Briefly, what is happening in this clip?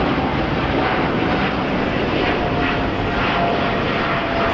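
Jet engines of a Boeing 777 freighter at takeoff power as it climbs out: a loud, steady jet noise with a thin whine slowly dropping in pitch.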